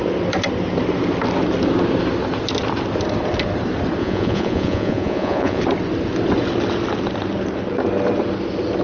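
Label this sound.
boat engine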